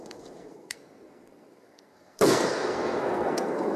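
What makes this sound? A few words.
firecracker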